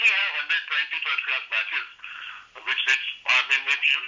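Speech only: one voice talking, thin and narrow-sounding as if over a telephone line.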